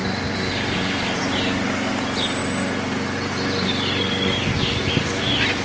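Small wild birds chirping and calling, a handful of short high calls and one thin high whistle, over a steady low hum.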